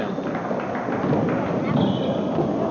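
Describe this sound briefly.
Indistinct chatter from players and spectators echoing in a gymnasium during a basketball game.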